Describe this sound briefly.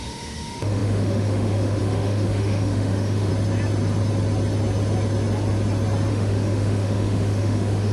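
Steady drone of a C-130J Super Hercules's turboprop engines and propellers heard inside the cargo hold in flight.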